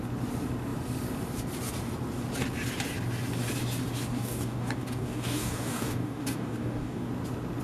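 Silvery protective wrapping rustling and crinkling in several short bursts as it is handled and taken off a writing tablet, with a few light clicks, over a faint steady hum.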